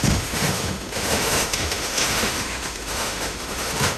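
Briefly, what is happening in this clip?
Plastic packaging of a ladies' suit rustling and crinkling as it is pulled from a pile and unwrapped by hand.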